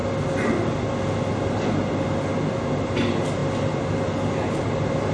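Steady low rumble of a hall's background noise through the microphone system, with a faint steady hum and a couple of soft knocks about half a second in and midway.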